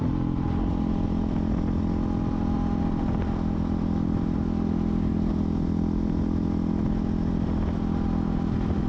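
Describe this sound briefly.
KTM 450 EXC dirt bike's single-cylinder four-stroke engine under way.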